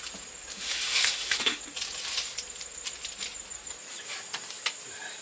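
Crinkling and rustling of a flower bouquet's clear plastic wrapping as it is handled and set down, loudest about a second in, then thinning to scattered light crackles. A faint steady high tone runs underneath.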